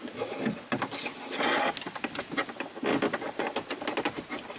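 Small plastic clicks and scrapes of fingers working a bulb out of a Ram pickup's overhead console lamp housing, with a longer scrape a bit over one and a half seconds in.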